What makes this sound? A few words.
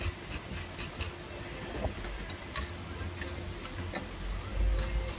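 sculpting tool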